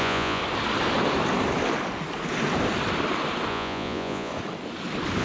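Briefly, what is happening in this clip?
Small waves of the Sea of Azov washing onto a sandy shore.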